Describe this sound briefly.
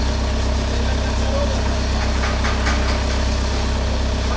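A steady low mechanical hum throughout.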